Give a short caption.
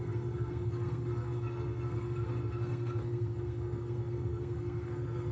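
Clausing metal lathe running steadily while a rod is turned down to diameter, giving a constant low hum and a steady whine.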